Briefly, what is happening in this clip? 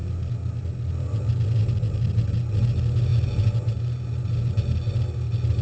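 Alpine A310 race car's engine heard from inside the cabin at speed on track.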